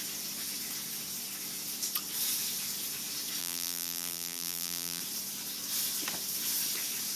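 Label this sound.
background noise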